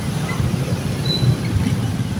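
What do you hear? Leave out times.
Steady low rumble of motorcycle engines and road traffic heard from a moving motorcycle.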